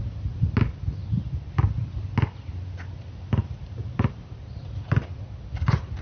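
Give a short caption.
Basketball being dribbled on an outdoor concrete court.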